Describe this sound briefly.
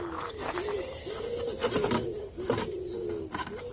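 A pigeon cooing in a string of repeated low calls, with a few light clicks of plastic parts being handled.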